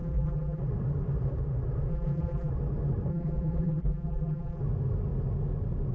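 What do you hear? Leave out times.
Steady low rumble of wind buffeting the microphone and road noise while riding a road bicycle, with a few faint clicks.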